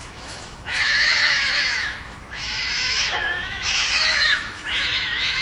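Cats fighting at night: about four long, wavering yowls and screeches in a row, each about a second long with short breaks between, the first starting about a second in.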